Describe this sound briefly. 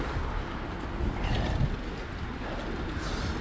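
Mountain bike rolling along a leaf-covered dirt singletrack: steady tyre and wind noise with a low rumble, and occasional knocks and rattles from the bike over bumps.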